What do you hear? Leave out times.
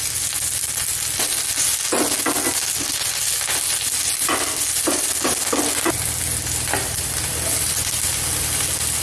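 Onion frying in hot oil in a non-stick pan.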